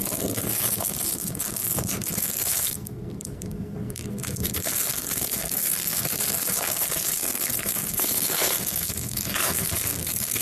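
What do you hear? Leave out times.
Clear plastic shrink-wrap crinkling and tearing as it is cut with scissors and peeled off a small cardboard box.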